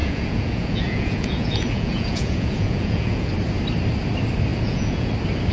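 Outdoor city-park ambience: a steady low rumble of background noise, with a few faint, short bird chirps above it.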